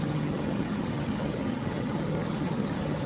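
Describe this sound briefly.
Kubota MX4700 tractor's diesel engine running steadily under load, driving a six-foot Woods rotary cutter (bush hog) through tall grass and brush.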